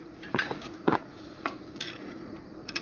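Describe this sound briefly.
Steel Allen key clinking and scraping against the set screw and shaft coupler of a B&G pump as the set screw is worked loose: irregular metallic clicks.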